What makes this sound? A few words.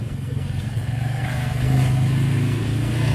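road traffic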